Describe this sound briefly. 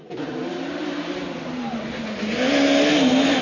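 A series of rally cars, among them a Citroën DS3 R5, a Citroën C2 and a Škoda Fabia, passing at speed one after another on a gravel stage. Their engines rev hard, with pitch climbing and dropping sharply through gear changes and throttle lifts, over the hiss of loose gravel and dirt thrown up by the tyres. The sound breaks off abruptly several times as one car gives way to the next.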